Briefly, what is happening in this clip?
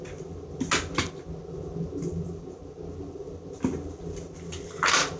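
Pink fluffy slime being poked and squeezed by hand.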